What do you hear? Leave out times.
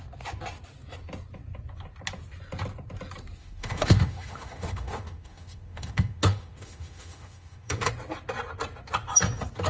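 Metal and plastic parts of an HP dc7600 Ultraslim desktop case being handled as the optical drive and its metal cage come out: scattered clicks, knocks and clacks, irregular.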